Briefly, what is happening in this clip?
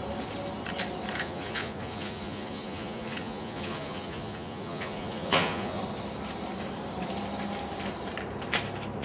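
Aerosol spray-paint cans hissing in repeated bursts of varying length as a piece is painted, with a few sharp clicks between bursts.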